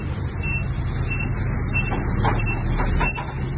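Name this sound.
bulldozer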